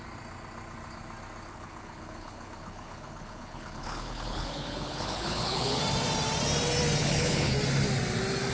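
Tractor engine running at low revs, then revving up about three and a half seconds in and staying louder, its pitch rising and then holding.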